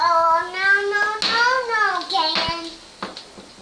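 A young child's long, drawn-out vocal call of about three seconds, sung rather than spoken, rising and then falling in pitch. There is a sharp tap about halfway through and another near its end.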